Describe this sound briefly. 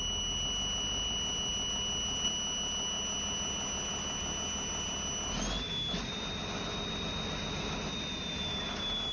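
Heavy diesel engines running across several cuts. First a steady run.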